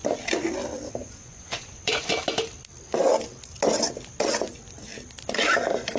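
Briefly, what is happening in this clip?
Metal ladle scraping and clinking irregularly against a steel kadai while fried mustard and cumin seeds are stirred and scooped out of the hot oil, with a light sizzle.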